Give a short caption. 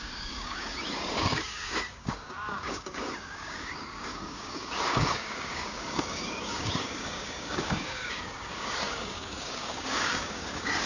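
Electric RC cars running: motors whine up and down in pitch over a steady hiss, with several sharp knocks.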